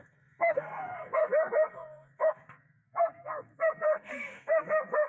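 German Shepherd barking in rapid volleys, about a dozen short, sharp barks, several bunched close together.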